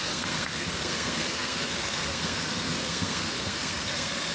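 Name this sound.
waterfall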